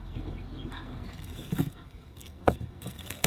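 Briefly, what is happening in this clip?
Garlic bulb broken apart and its cloves peeled by hand on a wooden board.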